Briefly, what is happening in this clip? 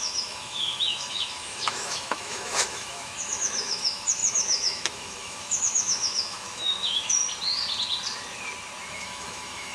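Songbirds singing: repeated phrases of three or four quick, high, falling notes, with scattered shorter chirps between them.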